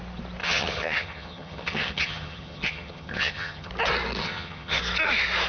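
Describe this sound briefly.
A scuffle.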